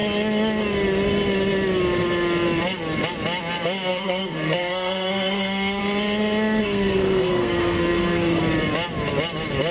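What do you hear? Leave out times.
Two-stroke racing kart engine, heard from on board the kart, running at high revs. Its pitch holds high and sags slowly.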